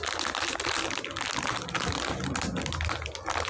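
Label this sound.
plastic wrapper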